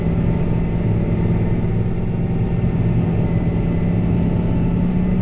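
John Deere 8530 tractor's diesel engine running steadily at maximum load while pulling an 11-shank V-ripper subsoiler as deep as it will go.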